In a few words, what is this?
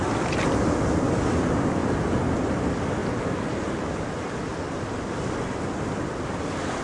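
water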